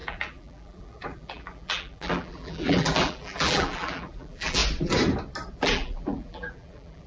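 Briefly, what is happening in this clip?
Scattered clicks, knocks and rustles of a power cord and plug being handled and plugged in to power a drum carder's motor, with no motor running.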